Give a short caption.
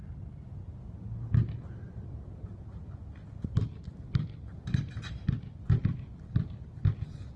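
Basketballs being dribbled and bounced on hard ground.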